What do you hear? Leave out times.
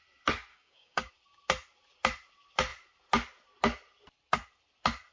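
Machete chopping bamboo.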